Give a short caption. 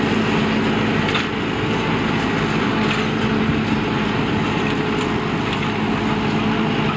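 Massey Ferguson 3070 tractor's diesel engine running steadily under load, pulling a three-furrow Kverneland plough.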